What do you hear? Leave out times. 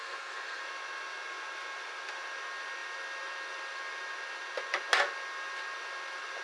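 Steady whirring hum with a faint whine from the Parkside flux-core welder's cooling fan. Over it come a few sharp plastic clicks and knocks as the wire-feed tension knob and arm are handled.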